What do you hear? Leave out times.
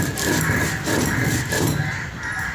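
Stone rolling pin being rubbed back and forth on a flat grinding stone (sil-batta), grinding roasted panch phoran spices while still hot.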